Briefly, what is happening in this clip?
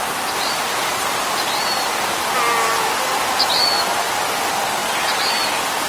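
Outdoor ambience.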